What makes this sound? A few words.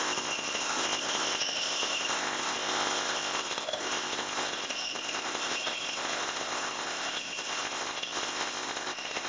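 firework cake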